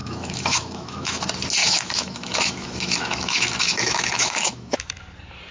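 Paper wrapper being torn off a bar of Ivory soap and crumpled, in irregular crinkly bursts that stop about five seconds in.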